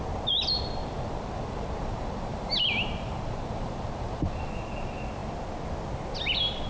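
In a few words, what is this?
songbird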